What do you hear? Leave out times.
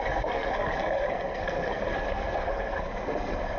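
Muffled underwater water noise, gurgling and bubbling.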